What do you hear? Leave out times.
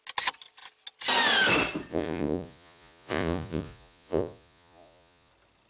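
Cordless drill driving one-inch drywall screws into a wooden panel.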